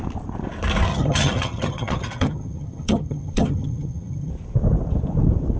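A small plastic bin is emptied into a dumpster. Its contents clatter in as a rough rush of noise lasting about a second and a half, followed by two sharp knocks about half a second apart and then some low thumps near the end.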